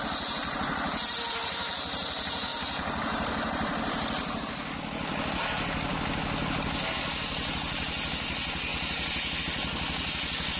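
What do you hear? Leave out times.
Stationary diesel engine running steadily under load, belt-driving a large circular saw; the saw rips through waru (sea hibiscus) logs in several cuts, its higher ripping noise rising during each cut and falling back between them.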